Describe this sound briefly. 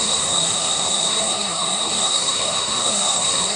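Night insects calling steadily, crickets most likely: one unbroken high trill.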